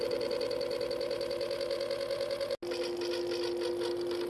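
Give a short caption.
Milling cutter on a horizontal boring mill taking a cut across a large steel block: a steady machining drone with a fast, even pulsing and a high whine held through the cut.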